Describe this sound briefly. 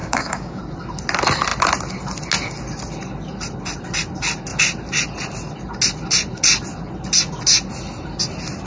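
Felt-tip marker rubbing on paper while colouring in a drawing: many short scratchy strokes.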